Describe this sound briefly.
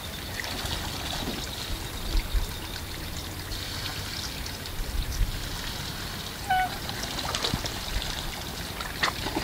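Mallards and domestic geese calling now and then over a steady faint hiss.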